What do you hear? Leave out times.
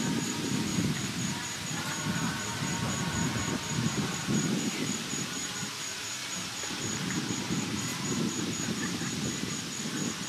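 Wind buffeting an outdoor microphone: an uneven low rumble that swells and fades in gusts. A faint steady high whine runs under it.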